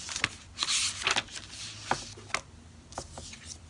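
Paper handling: pages of a small guidebook being leafed through and a card picked up, heard as soft rustles and light taps, with a longer rustle about a second in.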